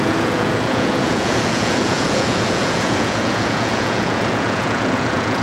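Steady rushing wind noise on the microphone, even throughout with no breaks.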